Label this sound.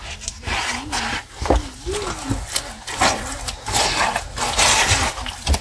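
trowel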